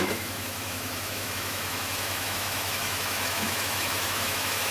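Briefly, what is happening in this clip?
Pork and onion simmering in sauce in a frying pan, a steady sizzle.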